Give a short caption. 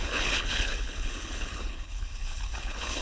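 A snowboard carving down a groomed slope, its edge scraping across the snow in repeated swells with each turn, under a steady low rumble of wind buffeting the microphone.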